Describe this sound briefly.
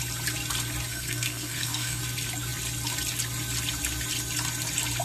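Steady running water, an even rush with fine trickling and splashing.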